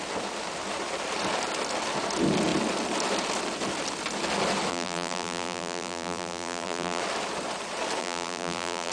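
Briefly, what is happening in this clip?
Heavy rain drumming on a car's windshield and roof, heard from inside the car as a steady dense patter.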